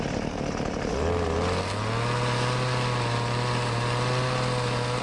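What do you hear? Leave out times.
Petrol pole saw, a chainsaw on an extension pole, working through branches: the engine sits at a fast idle and is throttled up again and again, its pitch climbing and dropping back in about seven surges.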